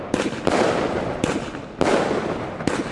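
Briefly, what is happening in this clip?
Bonfireworks Brocade Rain firework battery (a 300 g cake) firing gold brocade shots one after another.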